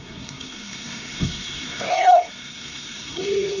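The 5 Second Rule game's spiral tube timer running: small balls rolling down its twisting track make a steady hiss that stops just before the end. A soft thump comes about one and a half seconds in, and a cat meows once shortly after.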